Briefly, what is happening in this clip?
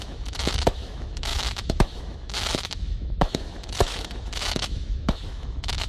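Aerial fireworks going off in a display.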